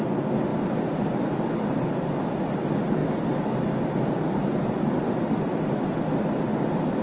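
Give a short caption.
Steady cabin noise of a jet airliner in cruise: the even, deep rush of airflow and engines heard inside the passenger cabin.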